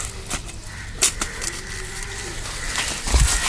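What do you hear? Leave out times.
Rustling leaves and sharp clicks as green brinjals are gathered up by hand.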